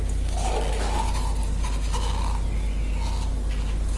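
A paint cup dragged across a wet, paint-covered canvas, a soft uneven scraping, over a steady low hum.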